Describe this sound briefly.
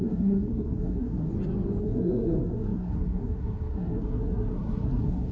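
Jet airliner engines heard from inside the cabin, spooling up for takeoff.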